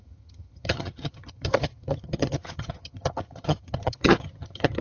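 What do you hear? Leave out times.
Packing tape on a cardboard parcel being cut and torn open.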